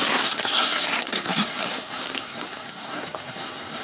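Plastic zip-lock bag and white paper wrapping crinkling and rustling as hands unwrap a small toy inside. The crinkling is densest and loudest in the first second and a half, then turns to softer rustling.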